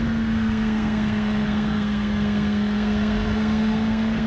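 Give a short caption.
BMW S1000RR inline-four sport bike with an Akrapovic slip-on exhaust, running at a steady cruising pace under a constant rush of wind.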